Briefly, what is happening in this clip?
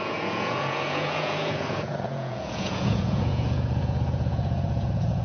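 Car engine running.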